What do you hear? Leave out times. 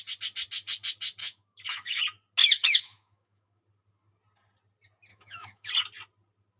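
Budgerigars chirping and chattering in short bursts of fast, high notes, with quiet gaps between.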